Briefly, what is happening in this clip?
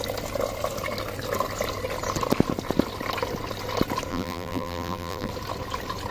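Water trickling and splashing steadily, as in the circulating water of a hydroponic PVC pipe system, with a fine crackle of many small drops.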